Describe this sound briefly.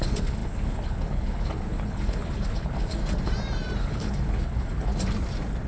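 A vehicle driving, heard as a steady low rumble. Scattered high chirps and a few sharp clicks and short calls sound over it.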